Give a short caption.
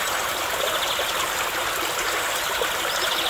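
A rocky mountain stream rushing over small cascades between boulders: a steady, even rush of water with no change in level.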